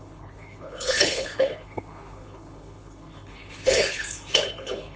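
Gin tipped from a measuring spoon into a glass jar: two short, faint splashes, one about a second in and another near four seconds.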